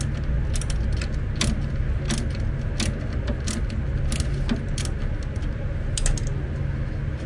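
Ratchet wrench clicking as a fastener on a power wheelchair's motor-gearbox unit is worked loose: irregular sharp clicks, about one or two a second, with a quick run of three near the end, over a steady low hum.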